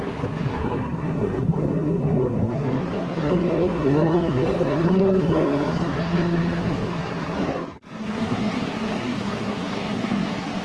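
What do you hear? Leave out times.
Piston engines of two light propeller aircraft flying overhead, a steady drone whose pitch drifts up and down as they pass.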